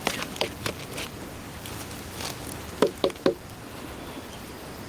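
Freshly sawn round wooden log slices knocked together by hand: a few light wooden knocks in the first second, then three sharp knocks in quick succession about three seconds in.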